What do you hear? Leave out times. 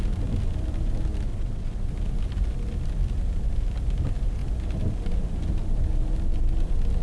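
Low, steady rumble of a car driving slowly on a wet road, heard from inside the cabin through a dashcam microphone.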